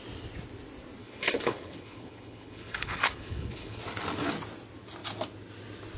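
A cardboard toy box being handled and opened by hand: scattered clicks, taps and rustling of the cardboard and packaging, in short clusters a second or so apart.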